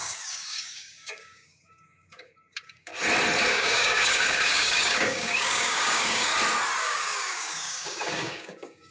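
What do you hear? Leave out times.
Variable-speed electric drill boring an anchor hole through steel plate, stepping up through bit sizes.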